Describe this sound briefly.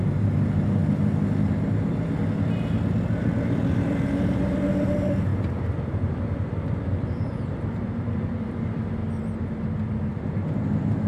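Road traffic heard from inside a moving vehicle: a steady engine hum with road and wind noise.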